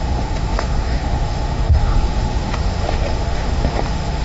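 Wind rumbling on the microphone outdoors, with a few scattered sharp clicks, a single thump about two seconds in, and a faint high tick repeating about twice a second.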